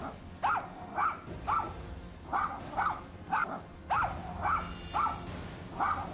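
Small dog barking persistently, about two sharp high barks half a second in runs with brief pauses.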